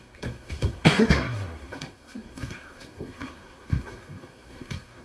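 Scattered knocks and rustles of handling and movement, with one louder thud about a second in that leaves a brief falling low tone.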